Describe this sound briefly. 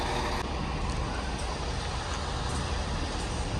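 Transport for Wales diesel multiple unit running alongside the platform, a steady engine drone.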